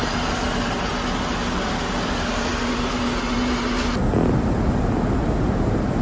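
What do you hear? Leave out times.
Steady in-flight cabin noise of an Airbus A350-900 airliner, a broad rush of air and engine noise with a steady low hum.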